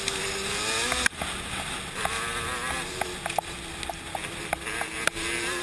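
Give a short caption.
Yamaha Banshee 350's twin-cylinder two-stroke engine running under load, its pitch rising and falling repeatedly as the rider works the throttle and shifts gears.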